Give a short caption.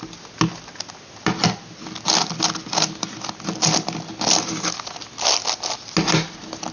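MF8 Gigaminx plastic puzzle layers being turned by hand.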